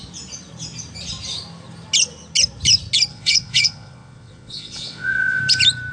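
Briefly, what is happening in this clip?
Male lovebird giving its ngekek.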